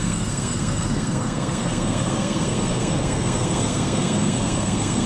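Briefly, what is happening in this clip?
Helicopter hovering close by: a steady, loud rotor and engine noise with a thin, high whine held over it.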